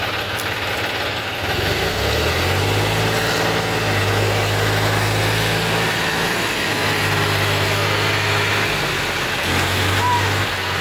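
John Deere tractor's diesel engine revving under load in three spells of a few seconds, with short dips between them, as a tractor works a loaded trolley stuck in deep mud. A brief high chirp sounds about ten seconds in.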